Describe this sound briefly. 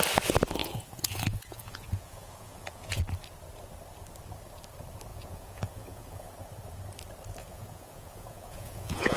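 Small mountain stream cascading over rocks into a pool, heard up close as a loud, even rush of water.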